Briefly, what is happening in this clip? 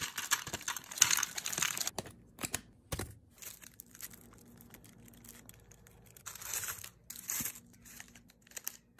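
Crinkly food packaging being handled.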